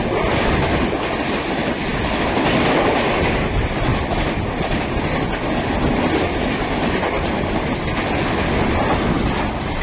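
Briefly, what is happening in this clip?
Red-and-grey LHB passenger coaches running past close by at speed, a steady rumble with the clickety-clack of wheels over rail joints.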